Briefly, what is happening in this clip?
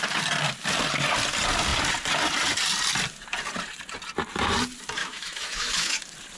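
Dry, dead bracken ferns crackling and rustling as a rusted sheet-metal tub fragment is pulled up through them by hand.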